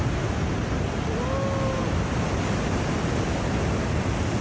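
Heavy ocean surf breaking and churning over rocks below a seawall: a steady, unbroken rush of wave noise.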